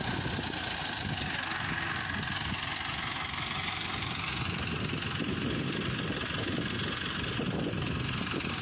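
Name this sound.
backhoe engine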